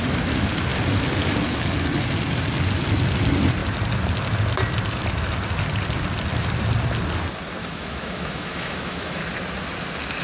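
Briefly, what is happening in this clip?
Beaten eggs poured into a pan of chicken and tomato stew simmering over a wood fire, the stew bubbling and sizzling steadily.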